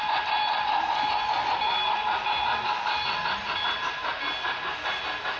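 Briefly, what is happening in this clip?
Model passenger train running along layout track.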